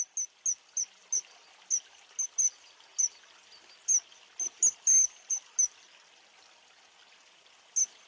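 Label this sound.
bird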